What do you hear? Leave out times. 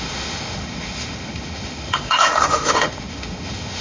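Strong wind buffeting the microphone as a steady low rushing.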